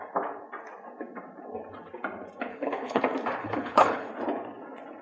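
Goat hooves and a man's footsteps knocking and scuffling on a raised wooden-slatted shed floor as the goats move about, busier in the second half, with one sharper, louder knock about four seconds in.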